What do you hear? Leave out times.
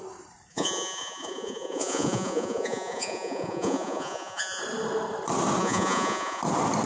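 A badminton rally in a large hall.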